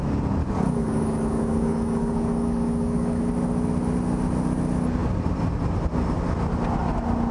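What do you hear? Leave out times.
Engine of the Mopar-engined Fairlady race car running hard at speed, heard from inside the cabin.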